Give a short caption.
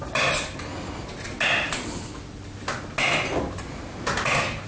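Pressure flaking of glass against a small wooden anvil.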